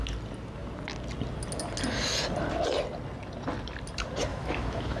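Close-miked eating sounds: chewing and mouth smacks, and fingers squishing rice and curry on a plate, with scattered small clicks and smacks.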